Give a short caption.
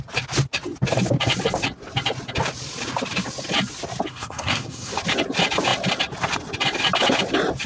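Trousers rustling as hands smooth them out on an ironing board, and a steam iron sliding over the fabric, in irregular scrapes and brushes.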